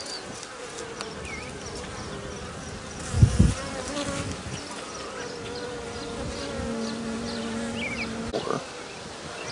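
Honey bees (BeeWeaver stock) buzzing over an opened hive, a faint steady hum that wavers in pitch. A single dull thump comes about three seconds in.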